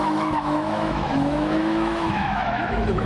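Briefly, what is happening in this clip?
Drift car sliding sideways, its tyres squealing and its engine revving high.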